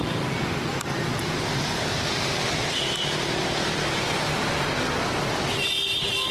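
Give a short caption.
Steady city road traffic with vehicle horns honking.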